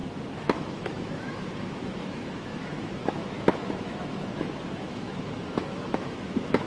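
Tennis ball being struck by a racket and bouncing on the court during a feeding drill: sharp pops, often in pairs a few tenths of a second apart, the loudest about half a second in and near three and a half seconds in, with a cluster of four near the end.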